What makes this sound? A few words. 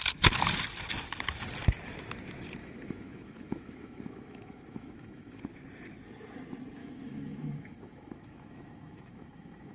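underwater boat engine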